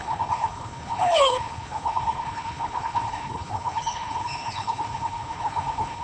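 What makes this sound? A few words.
monkey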